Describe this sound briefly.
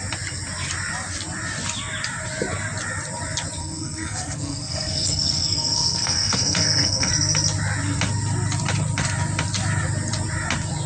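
Birds calling, with clusters of short repeated high calls and a few longer, steady high trills, over faint clicks and mouth sounds of someone eating rice by hand.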